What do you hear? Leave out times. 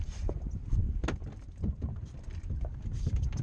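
Wind buffeting the microphone on an open fishing boat, a steady low rumble with hissy gusts. A few sharp knocks on the boat stand out.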